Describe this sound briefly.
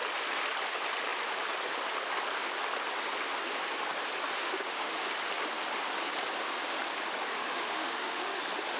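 Shallow mountain stream rushing and cascading over rocks close by, a steady, unbroken rush of water.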